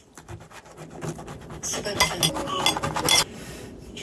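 A metal knife and fork cut a crisp honey rusk on a ceramic plate. The first two seconds are quiet, then comes a run of scraping and sharp clinks of cutlery against the plate, the loudest clink near the end.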